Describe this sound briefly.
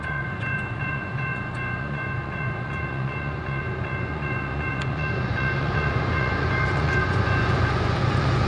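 A CSX coal train of empty hoppers drawn by diesel locomotives approaches and passes, growing louder.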